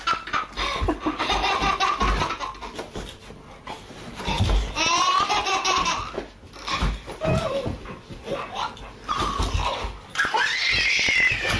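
A baby laughing hard in several bursts of high-pitched belly laughs.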